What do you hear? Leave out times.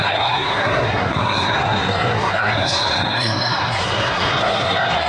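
Basketball game sounds on a hardwood gym court: the ball bouncing, short high sneaker squeaks several times, and indistinct voices of players and spectators throughout.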